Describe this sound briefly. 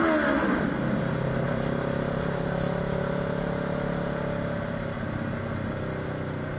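Motorcycle engine running under way from the rider's seat, with a steady note.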